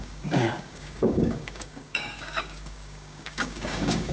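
Kitchen crockery and cutlery clinking and knocking as they are handled at a cupboard: a sharp knock about a second in, then a brief ringing clink of china or glass, with lighter knocks near the end.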